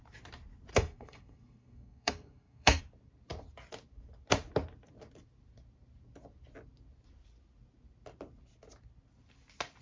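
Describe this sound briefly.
A purple iPad Air being pressed into the hard plastic back shell of an ESR trifold case.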